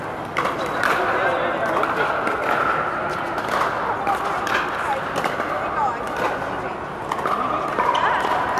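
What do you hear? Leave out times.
Pickleball paddles hitting plastic balls on many courts at once: sharp, irregular pops that echo under a large air-supported dome. A steady murmur of many players' voices runs underneath.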